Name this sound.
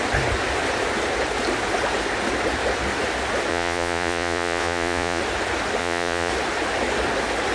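water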